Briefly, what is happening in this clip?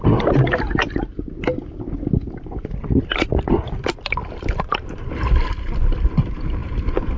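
Sea water sloshing and splashing around a camera held at the surface, with irregular splashes and gurgles as it rides the small waves and dips under.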